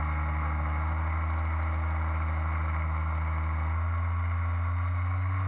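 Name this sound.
engine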